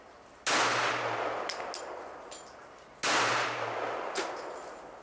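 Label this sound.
pistol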